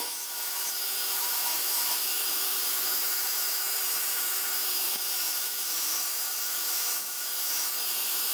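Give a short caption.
Ameribrade belt grinder running while a forged O-1 tool steel cleaver blade is ground against its abrasive belt: a steady high grinding hiss over the motor's hum.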